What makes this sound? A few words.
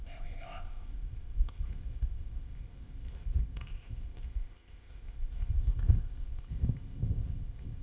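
tennis ball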